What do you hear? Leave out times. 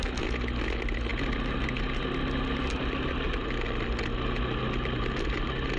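Honda TRX450 ATV's single-cylinder four-stroke engine running under way on a dirt trail.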